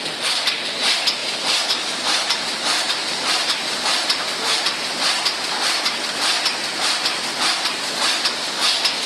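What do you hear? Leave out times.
Brausse automatic flatbed die-cutting machine running: a loud, dense mechanical clatter with a quick, even beat as the cardboard sheets are fed and cut.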